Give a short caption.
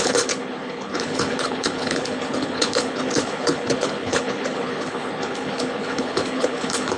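A few handling clicks.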